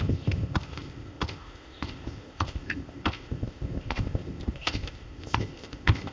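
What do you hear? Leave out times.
Basketball being dribbled on a hard court.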